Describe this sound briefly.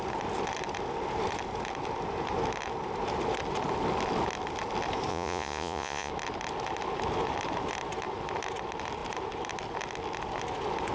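Road bike rolling at race speed over rough asphalt, heard through an action camera mounted on the bike: a steady rush of wind and tyre noise with constant rattling jolts from road vibration.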